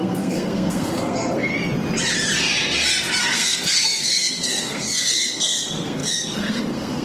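White cockatoos screeching: a short call about one and a half seconds in, then a harsh, raspy screech from about two seconds in that lasts some four seconds, with shorter squawks after it.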